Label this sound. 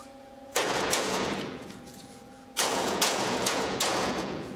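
welder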